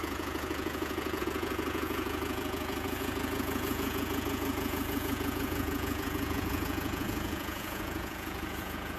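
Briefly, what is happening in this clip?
Foton 404 utility tractor's gasoline engine idling steadily.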